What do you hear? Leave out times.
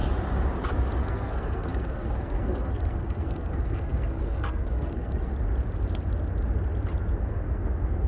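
Ducks quacking over a steady low rumble.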